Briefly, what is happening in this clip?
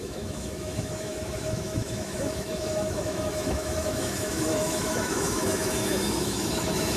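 BR Standard Class 4 tank steam locomotive at close range.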